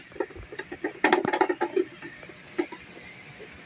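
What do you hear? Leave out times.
Irregular clicks, taps and dull knocks of blender parts being handled and fitted back together, with a few heavier bumps spread through.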